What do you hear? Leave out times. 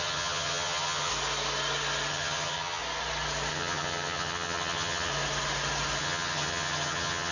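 Electric belt grinders running and sanding a wooden knife handle, the abrasive belt hissing against the wood over a steady motor hum.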